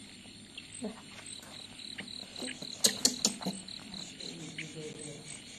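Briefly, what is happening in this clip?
Crickets chirping in a steady pulsed rhythm in the background.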